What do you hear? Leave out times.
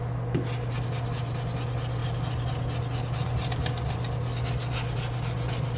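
Handheld blade scraper rasping across a glass-ceramic cooktop in repeated strokes, scraping off caked-on food.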